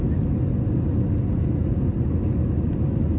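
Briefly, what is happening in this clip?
Cabin noise inside an Airbus A321-231 climbing after takeoff: a steady, loud low rumble from its IAE V2500 engines and the airflow over the fuselage, with a faint steady hum above it.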